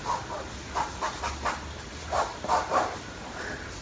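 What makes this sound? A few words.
drawing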